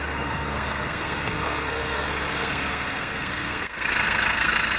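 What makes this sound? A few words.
fire engine siren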